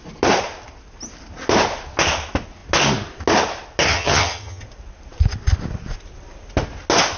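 Pistol gunfire from neighbouring bays of the range: about nine sharp shots at irregular spacing, each with a short echo, and two dull thumps a little past the middle.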